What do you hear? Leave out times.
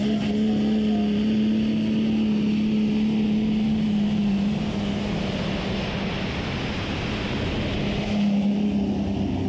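Prostock pulling tractor's turbo diesel engine at full power during a pull.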